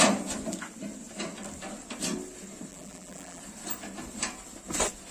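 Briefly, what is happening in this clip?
Goats feeding at a metal trough.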